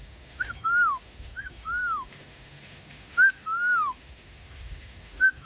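A person whistling a two-note call four times, each a short high note followed by a longer note that arches up and then slides down.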